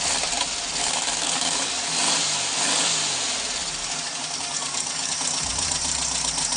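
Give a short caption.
A 1972 Volkswagen Super Beetle's air-cooled flat-four engine running just after catching, its speed rising and falling. It has just been fired up after sitting a long time, on a shot of starting fluid in the carburettor and old gas.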